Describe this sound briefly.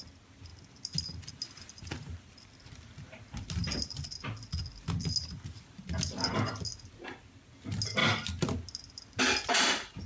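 A kitten at play: scuffling paws and the wicker basket knocking and scraping on a wooden floor.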